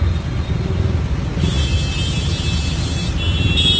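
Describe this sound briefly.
Road traffic: the low, steady rumble of engines close by.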